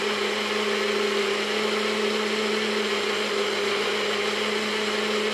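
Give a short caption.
Nutribullet Pro 900-watt blender running steadily, its motor holding a constant hum as it blends chunks of fruit, carrot and ginger with water into a smoothie.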